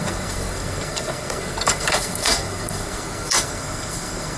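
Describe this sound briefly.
A series of sharp plastic and metal clicks and taps, irregularly spaced, as a graphics card is handled and pressed into a motherboard's PCIe slot inside a PC case. Beneath them runs a low steady hum.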